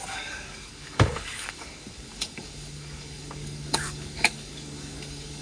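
A few sharp clicks and knocks of hands working at a rooftop tent's fittings and the car, the loudest a low thump about a second in. A faint low steady hum comes in about two and a half seconds in.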